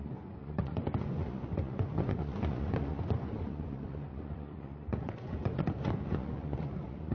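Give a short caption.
Large aerial fireworks display: many shells bursting together in a continuous low din.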